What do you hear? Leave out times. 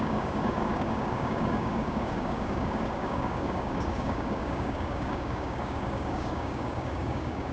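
Cummins ISL9 diesel engine of a transit bus running under way, with road and tyre noise, heard from inside the passenger cabin.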